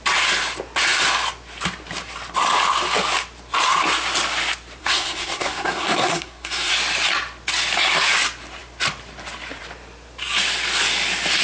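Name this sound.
trowel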